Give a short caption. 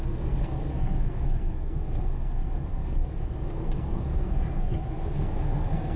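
Truck engine running under load on a rough dirt track, heard from inside the cab as a steady low rumble, with frequent sharp rattles and knocks from the cab jolting over the bumps.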